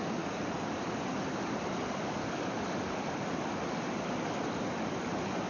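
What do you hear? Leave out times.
Fast-flowing river running over rapids and rocks: a loud, steady rush of water.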